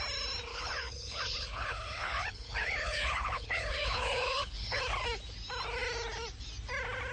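Wolf pups whimpering and mewling: a run of short, high, wavering cries, each under a second, one after another.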